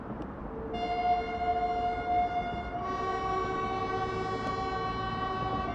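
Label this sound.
train horn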